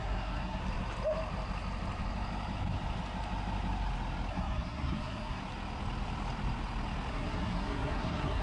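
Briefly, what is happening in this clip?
Ford Super Duty dually pickup's engine running at low speed as it slowly pulls a fifth-wheel trailer forward over gravel, with crunching from the tyres and a few short, high chirps scattered through.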